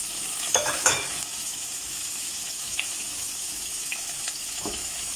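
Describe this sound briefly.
Sliced onion, bay leaf and thyme frying in bubbling butter in a stainless steel pot: a steady sizzling hiss with scattered sharper crackles.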